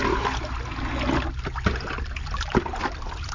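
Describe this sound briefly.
Shallow muddy floodwater running steadily over ground and rocks, with a few brief splashes.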